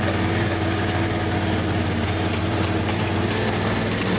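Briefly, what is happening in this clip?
A vehicle's engine running steadily at an even pitch, with occasional light clicks.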